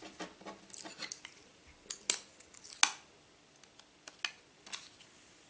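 Small handling noises: the backing being peeled off a thin adhesive metal plate, with light scattered clicks and rustles as the plates and phone are handled on a tabletop. The loudest clicks come around the middle, and it thins out toward the end.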